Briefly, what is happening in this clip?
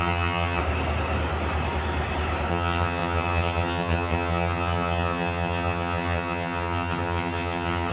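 Korean-built diesel locomotive idling: a steady low engine hum with a constant high-pitched whine over it.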